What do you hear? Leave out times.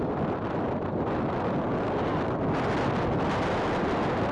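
Wind rushing over the microphone of a handheld camera on a moving motor scooter.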